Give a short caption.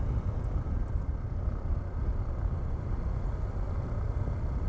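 Yamaha XTZ 250 motorcycle riding through city traffic: its single-cylinder engine runs under a steady, heavy rumble of wind on the microphone, with other traffic around it.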